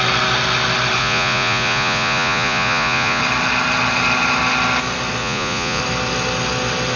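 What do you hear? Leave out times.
A CNC Bridgeport mill's end mill roughing a round aluminium housing.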